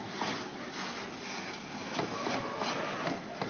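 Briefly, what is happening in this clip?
Container freight wagons rolling past, their wheels clattering steadily over the rails with many short clicks and a few brief thin squeals of wheels against rail.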